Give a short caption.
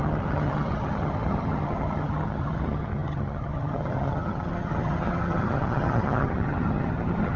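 Yamaha MT-15's 155 cc single-cylinder engine running through its stock exhaust while riding.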